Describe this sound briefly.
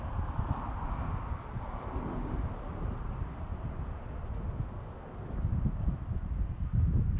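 Wind noise on the camera microphone, a gusty low rumble, over city street sound with road traffic.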